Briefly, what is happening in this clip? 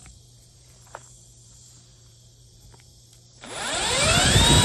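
Electric drill with a steel twist bit grinding the head off a rivet in an aluminium door hinge.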